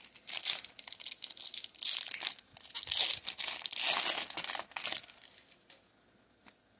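Foil Pokémon TCG Chilling Reign booster pack wrapper being torn open and crinkled by hand, in several crackly bursts.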